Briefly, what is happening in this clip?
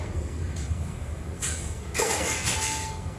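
Steady low rumble of commercial kitchen ventilation machinery.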